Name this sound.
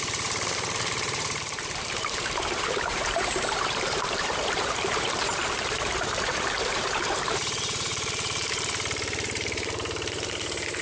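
water pump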